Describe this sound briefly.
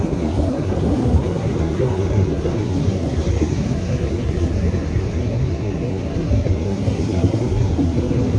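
Ocean surf breaking and washing on a sandy beach, a continuous rush that swells and eases slowly, with wind buffeting the microphone.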